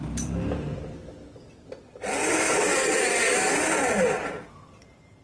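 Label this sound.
electric motor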